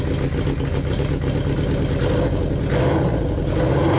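1981 Honda CB750's air-cooled inline-four engine running steadily just after being started, idling while the battery voltage is checked as part of a charging-system test.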